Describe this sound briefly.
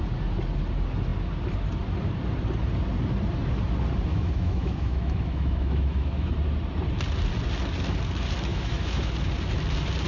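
Car driving through a rainstorm on flooded road, heard from inside the cabin: a steady rumble of engine and tyres.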